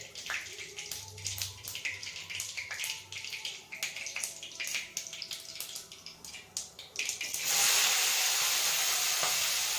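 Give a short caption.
Mustard and cumin seeds crackling in hot oil in a kadhai.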